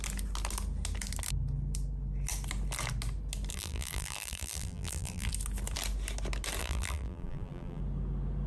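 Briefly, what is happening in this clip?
Clear plastic wrappers crinkling and rustling as they are handled, in irregular bursts.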